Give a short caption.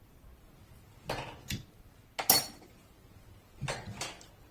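A spatula knocking and scraping in a frying pan of chicken and vegetables as it is stirred: a handful of separate clacks.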